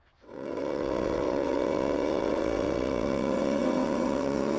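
Vespa scooter engine running at steady, raised revs, cutting in about half a second in and edging slightly higher in pitch near the end.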